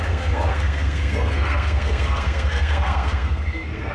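Diesel locomotive running with a steady low rumble as it moves away along the track, with voices faintly over it.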